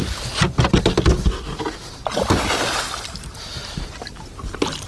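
Water splashing as a hooked musky thrashes beside the boat, with a cluster of dull knocks about a second in.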